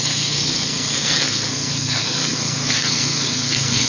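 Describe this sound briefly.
Steady, high-pitched chorus of insects droning without a break.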